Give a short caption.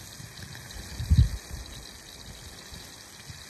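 Bacon-wrapped pork rolls sizzling loudly in a cast-iron skillet, the fat frying steadily.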